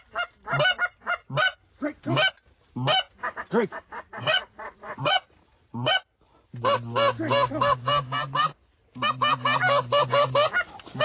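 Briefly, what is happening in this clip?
Greater white-fronted geese (specklebellies) calling as a flock flies over: a near-continuous run of short, repeated calls.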